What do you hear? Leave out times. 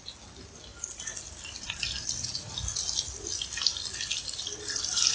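Strips of fresh tofu sizzling and crackling in hot oil in a frying pan as they fry until crisp.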